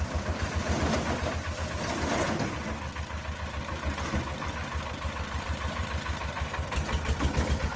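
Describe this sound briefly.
A công nông three-wheeled farm truck's single-cylinder diesel engine chugging steadily while its dump bed tips.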